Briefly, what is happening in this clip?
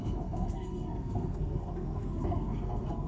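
Container truck's engine and road noise: a steady, loud low rumble while driving.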